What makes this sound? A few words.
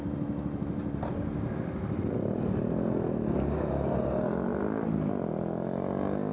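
motorcycle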